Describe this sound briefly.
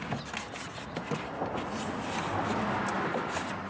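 Scattered clicks and scraping of hand work as the rubber engine air-intake boot is pushed back on and its hose clamp retightened, over a steady hiss.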